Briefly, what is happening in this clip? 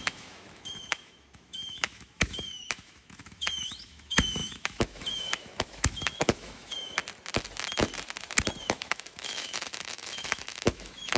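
Fireworks going off.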